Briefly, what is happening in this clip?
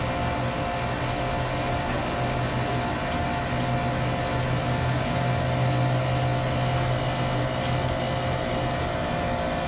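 Steady machinery hum from a GE 1.6 MW wind turbine, heard inside its steel tower.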